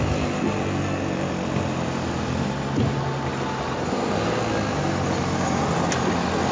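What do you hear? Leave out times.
Three-wheeler (auto-rickshaw) engine running, getting steadily louder.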